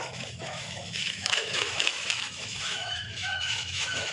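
Plastic bag rustling and crinkling as it is pulled out and unfolded by hand, with a few faint, short high tones near the end.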